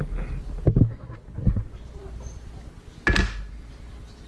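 A few knocks and bumps of handling on a kitchen counter, with a sharp clatter, the loudest, about three seconds in.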